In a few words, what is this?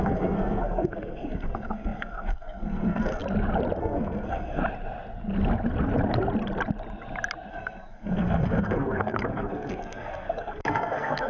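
diver breathing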